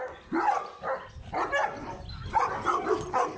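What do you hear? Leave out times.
A pack of dogs barking, one bark over another with hardly a pause.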